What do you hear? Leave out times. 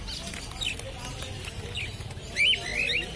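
Small caged finches giving soft, scattered short chirps.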